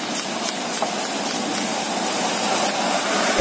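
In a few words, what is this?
spray bottle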